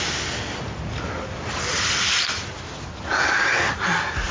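Kissing sounds: soft breathing and lip sounds from two people kissing close up, with two stronger breaths, one about two seconds in and one past three seconds. A low thump comes near the end.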